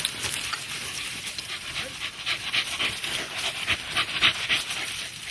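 A hunting dog panting hard close by, in quick breaths of about three a second.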